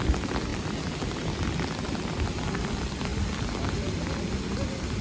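Steady rain falling on wet paving stones: an even hiss of rain with many small drop ticks.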